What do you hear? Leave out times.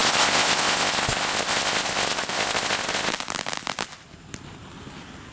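Ground fountain firework crackling.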